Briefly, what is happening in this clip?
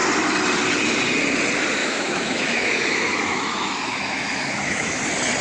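A big rig driving through deep floodwater.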